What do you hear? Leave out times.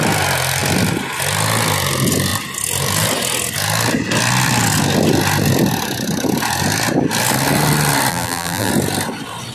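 Powertrac 434 DS tractor's diesel engine working hard under heavy load, its revs rising and falling again and again as it hauls a trolley full of mud through soft, rutted ground.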